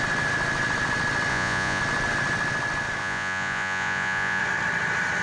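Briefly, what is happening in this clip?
Horizontal single-cylinder diesel engine running steadily with a knocking clatter, driving a mobile rice huller through V-belts.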